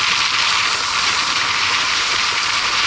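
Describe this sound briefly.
Steady hiss of water rushing past a windsurf board as it sails across choppy water.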